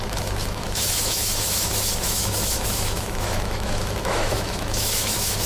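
Plastic-gloved hands rounding bun dough balls on a floured stainless-steel counter: quick rubbing, scuffing strokes in two spells, about half a second in and again near the end, over a steady low hum.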